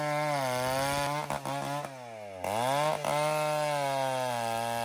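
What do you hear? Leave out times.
Two-stroke chainsaw cutting a notch into the base of a tree trunk. The engine pitch dips and rises several times as the chain bites into the wood.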